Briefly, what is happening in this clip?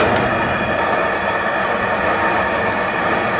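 Propane burner running steadily under a tin-can crucible, with about six sharp metal clinks as lumps of scrap metal are dropped into the can to melt.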